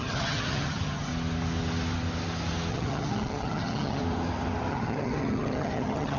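Motor vehicle running steadily: a low engine hum with a hiss of tyre and road noise that swells about half a second in.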